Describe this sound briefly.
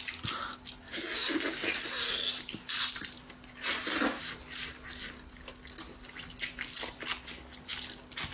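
Close-miked wet chewing and lip-smacking of braised lamb leg meat: a rapid, uneven run of small smacks and clicks, with a faint steady hum underneath.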